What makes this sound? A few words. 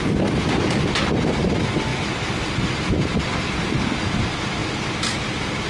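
truck engine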